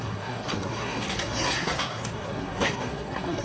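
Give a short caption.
Steady street traffic noise.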